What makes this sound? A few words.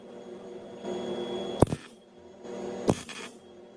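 welding magnets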